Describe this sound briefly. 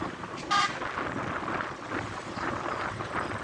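Steady road noise from a moving vehicle.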